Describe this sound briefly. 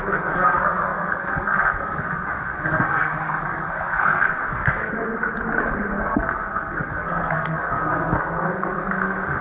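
Water sloshing and gurgling steadily around swimmers floating down an underground cave river, with a few small sharp knocks.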